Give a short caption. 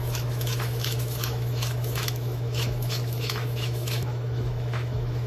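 Hand-twisted glass spice grinders grinding salt and peppercorns: a run of quick crunching clicks.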